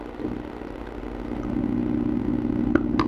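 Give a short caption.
Close-up crunching and chewing of a hard, brittle edible mineral such as chalk or baked clay.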